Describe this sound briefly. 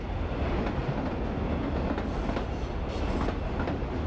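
Freight train of autorack cars passing close by at speed: a steady rumble of steel wheels on the rails, with occasional clacks.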